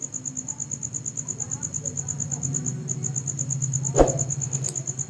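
A cricket chirping in a fast, even, high trill that pauses briefly a little past two and a half seconds in, over a low steady hum. A single knock sounds about four seconds in.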